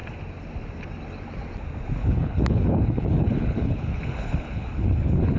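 Wind buffeting the camera's microphone as it is held just above open sea water, with water lapping close by; the rumble grows louder a little over one and a half seconds in, with one brief sharp click soon after.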